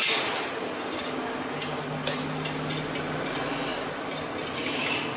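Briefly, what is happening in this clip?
Light clinks and ticks of thin aluminium drink-can strips and a small pin being handled and fitted together.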